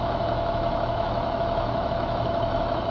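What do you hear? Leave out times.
2007 International DT466E inline-six turbo diesel idling steadily, with a steady whine running over the engine note.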